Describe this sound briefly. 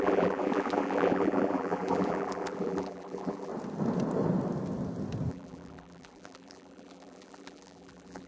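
Thunder rolling in long rumbles that swell and fade several times, with rain falling.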